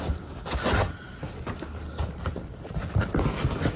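Hands rustling and scraping white foam packing sheets inside a cardboard shipping box, with a few short knocks, the loudest a pair about three seconds in.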